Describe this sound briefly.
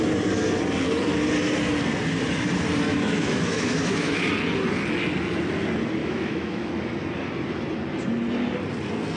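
Winged dirt-track sprint cars' V8 engines racing. The engines run loud and steady, with their pitch rising and falling as the cars lift off and get back on the throttle through the turns.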